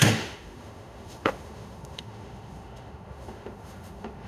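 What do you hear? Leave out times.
Hand tools being rummaged in a metal tool cart: a string of clicks and clatters.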